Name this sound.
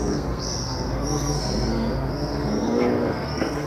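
pigeon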